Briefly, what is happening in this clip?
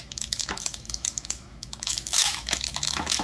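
Foil wrapper of a Pokémon trading card booster pack being torn open and crinkled by hand: irregular crackling rustles in short bursts.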